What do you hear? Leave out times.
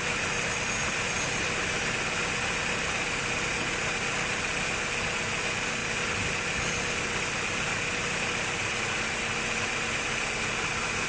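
BMW N42 four-cylinder petrol engine in a 2002 E46 318i idling steadily, heard from above the open engine bay. It holds an even note with no revving.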